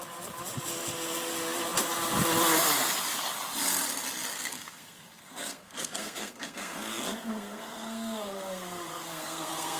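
Brushless motor of a Super Hawaii RC boat, direct drive, whining as the boat runs on the water, its pitch falling and rising with throttle; loudest about three seconds in, fading briefly around halfway. The propeller is too big for the motor to swing properly.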